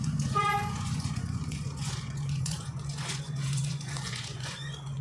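Plastic courier mailer crinkling as it is cut open with scissors, over a steady low hum. A short horn-like toot sounds just under half a second in.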